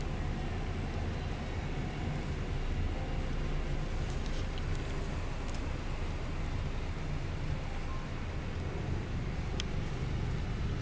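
Car cabin noise while driving slowly: a steady low road-and-engine rumble with a few light clicks. It cuts off suddenly near the end.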